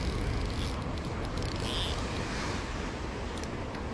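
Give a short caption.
Wind rumbling on the microphone over ocean surf against a rocky shoreline, a steady noise, with a few faint clicks as a spinning reel is cranked against a hooked fish.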